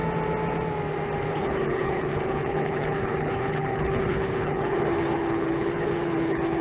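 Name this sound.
model aircraft motor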